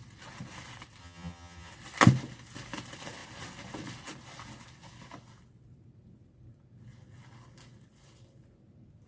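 Plastic packing wrap rustling and crinkling as items are unpacked from a cardboard box, with one sharp knock about two seconds in. The rustling stops about five and a half seconds in, leaving only faint, intermittent rustles.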